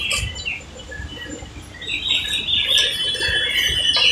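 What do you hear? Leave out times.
Birds chirping, many short overlapping calls and whistles, over a low background rumble.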